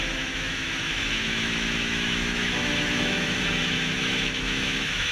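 Beta RR 125 LC single-cylinder engine, running without its dB-killer, pulling under way with its pitch climbing slowly, then breaking off briefly about five seconds in. Heavy wind rush over the helmet camera.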